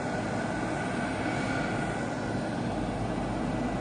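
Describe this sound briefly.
Small handheld craft heat gun running steadily, blowing hot air with a faint high whine, drying wet paint on wood.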